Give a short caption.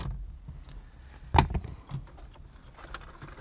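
Scattered plastic clicks and knocks as an aftermarket Android head unit is pried out of a Seat Leon's centre dash with a long metal screwdriver and pulled out on its wiring.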